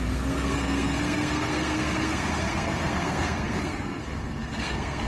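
Vehicle engine and road traffic noise: a steady rumble, with a faint engine tone rising slowly in pitch over the first two seconds.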